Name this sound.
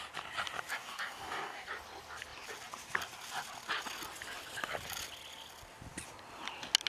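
dog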